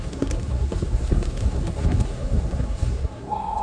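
Footsteps on hard ground: a scatter of irregular knocks over a low rumble, with a brief steady high tone near the end.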